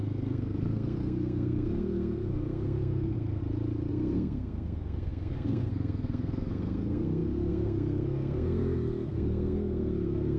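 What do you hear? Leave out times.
Crossfire 250 cc dirt bike engine heard from on board, revving up and down as it is throttled along a rough off-road trail.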